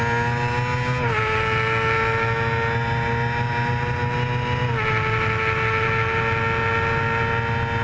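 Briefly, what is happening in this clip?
Racing sport bike engine heard from its own onboard camera, with wind rush over the microphone.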